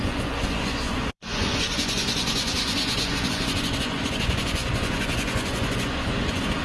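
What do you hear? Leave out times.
Steady mechanical noise of machinery at work, with a low hum in the first part.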